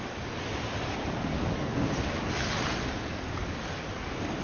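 Rough surf breaking and churning against rocks, with wind buffeting the microphone; a wave surges louder about two to three seconds in.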